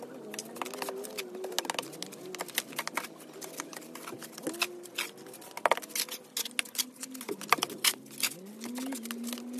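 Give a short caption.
A metal snow shovel scraping pavement and cutting into packed snow, with many short sharp scrapes and knocks.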